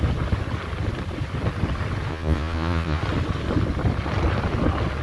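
Wind buffeting the microphone over the steady rush of surf breaking on rocks.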